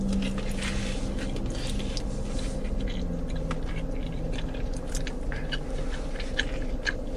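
A person chewing a mouthful of food close to the microphone, with many small wet mouth clicks, over a low steady hum.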